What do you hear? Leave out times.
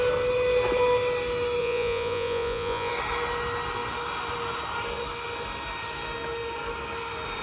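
Small cordless handheld car vacuum cleaner running: a steady motor whine over a rushing hiss of suction.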